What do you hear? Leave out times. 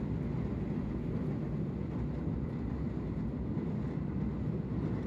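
Subway train pulling away.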